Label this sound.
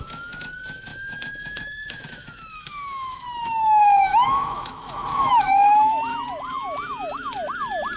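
typewriter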